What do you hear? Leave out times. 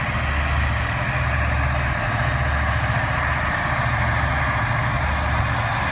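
Towboat's diesel engines running with a steady drone as it pushes barges upriver, with wind buffeting the microphone in a low, uneven rumble.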